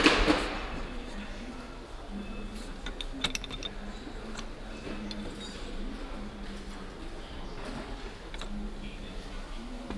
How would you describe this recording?
inside a new big store for handcraft tools and construction material, soundmap d - social ambiences and topographic field recordings